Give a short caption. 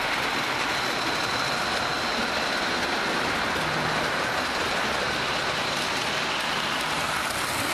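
G-gauge model freight train rolling along the track: a steady rumble and hiss of wheels and motors, with no breaks or pauses.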